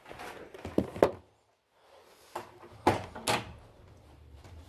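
A few sharp knocks and thumps: two close together about a second in, then two more around three seconds in, with a moment of dead silence between them.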